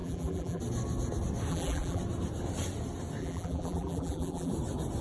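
Coloured pencil rubbing across paper in shading strokes, a steady soft scratching.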